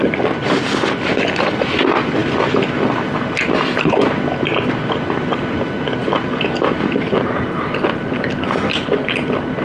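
Close-up mouth sounds of a person eating beef ribs and lettuce: biting and chewing with irregular wet clicks and crunches. The loudest bite comes about one and a half seconds in.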